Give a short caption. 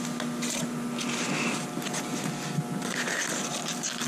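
Sandpaper rustling and crinkling in irregular bursts, with light clicks and scrapes, as a worn sheet is pulled off a pad sander and a new sheet of 100-grit paper is handled. The sander's motor is off.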